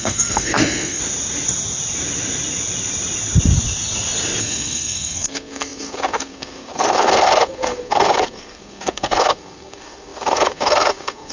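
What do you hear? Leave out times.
Crickets chirring in a steady high trill.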